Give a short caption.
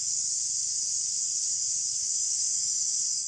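Insect chorus, likely cicadas: a loud, steady, high-pitched buzzing drone.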